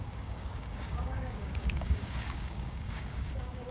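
Wind buffeting a handheld phone microphone, an uneven low rumble, with faint voices in the background.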